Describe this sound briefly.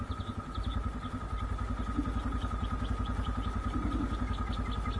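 Vehicle engine idling with an even, fast low throb, while birds chirp in short repeated calls.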